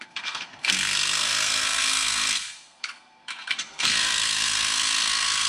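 Impact wrench running in two sustained bursts of about two seconds each, tightening an exhaust clamp nut, after a few short trigger blips.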